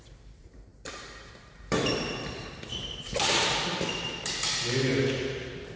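Badminton rally on a wooden sports-hall floor: a few sharp racket-on-shuttlecock hits, echoing in the hall, the loudest about three and a half seconds in, with brief high shoe squeaks between them. A man's voice speaks briefly near the end.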